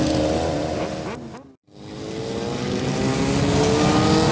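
Engines of a long column of motorcycles and quad bikes riding past. The sound fades out briefly about one and a half seconds in, then returns as the engines gently rise in pitch while accelerating.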